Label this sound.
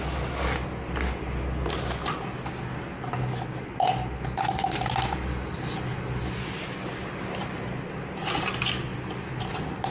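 toy pot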